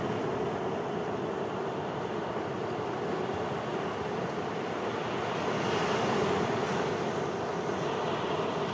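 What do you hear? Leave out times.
Sea surf breaking on a sandy beach: a steady wash of waves that swells louder several times as bigger waves crash in.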